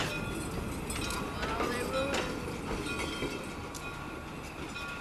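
Railroad cars of a small heritage train rolling slowly past: a steady rumble of steel wheels on the rails with irregular clacks as the wheels pass over rail joints.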